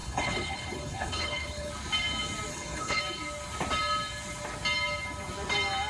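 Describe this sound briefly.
A slowly passing train, the Southern 4501 steam locomotive with a diesel and freight cars, rumbling by close at hand.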